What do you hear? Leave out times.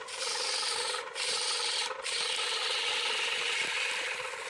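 Wood lathe running with a steady hum while a turning tool cuts and scrapes the spinning wood. The cutting hiss swells and fades as the tool makes repeated passes.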